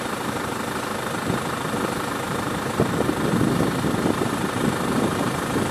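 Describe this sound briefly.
Tractor diesel engine idling steadily while it drives the hydraulics that fold the boom of a trailed Evrard field sprayer.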